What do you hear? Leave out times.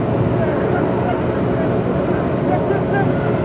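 Steady outdoor hum and noise at a football field in snow.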